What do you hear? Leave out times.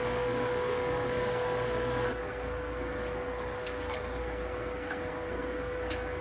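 Water boiling in a pot on an induction hob, bubbling under a steady electrical hum from the hob.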